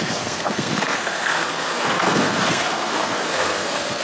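Steady rushing noise of riding down a snowy ski slope: wind buffeting the microphone and edges sliding and scraping over packed snow, with a sharper louder scrape a little past halfway.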